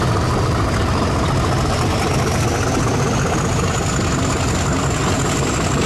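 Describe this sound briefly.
Diesel train engine running steadily under load with a heavy low drone.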